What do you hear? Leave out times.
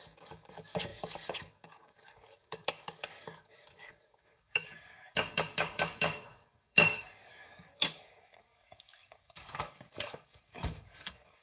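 Spoon clinking and scraping against a mixing bowl while stirring cupcake batter, in runs of quick taps broken by brief pauses.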